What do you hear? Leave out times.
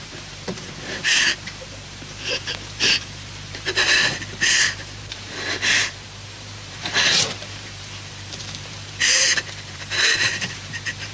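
A woman sobbing quietly in short, gasping breaths at uneven intervals, over a faint steady low hum.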